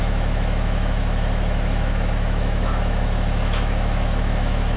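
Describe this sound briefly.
An engine idling steadily with a low, even drone.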